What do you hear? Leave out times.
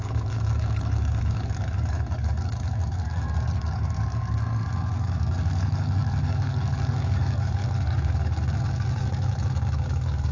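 Lifted mud truck's big engine running at low revs with a steady, deep rumble.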